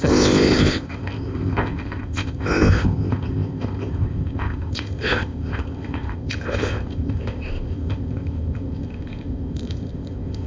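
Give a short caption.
Someone eating spicy zucchini noodles: chewing.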